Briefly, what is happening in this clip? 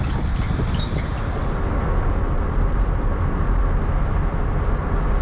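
A car driving along a paved road.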